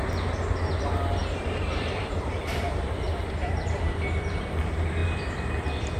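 Railway platform ambience: a steady low rumble, scattered bird chirps and faint distant voices.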